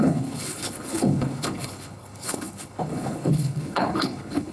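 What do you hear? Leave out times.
Irregular metallic clicks and light knocks as a Burnerd collet chuck is turned by hand on a lathe's camlock spindle.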